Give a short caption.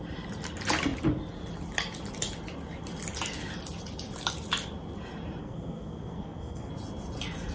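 Wet hands rubbing foaming facial cleanser between the palms and over the skin.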